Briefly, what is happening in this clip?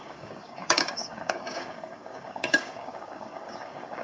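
Metal ladle clinking against the side of an aluminium pot while stirring a simmering curry.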